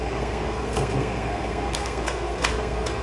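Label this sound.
room tone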